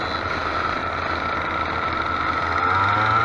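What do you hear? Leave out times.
Dirt kart engine heard from on board, revving up hard from low speed, its pitch climbing and falling as it accelerates and eases off through the corners of a dirt oval.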